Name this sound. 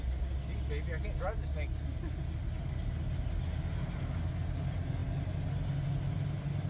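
truck engine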